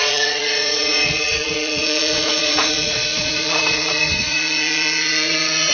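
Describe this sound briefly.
Washing machine running flat out as it self-destructs: a steady motor whine with scattered clattering knocks.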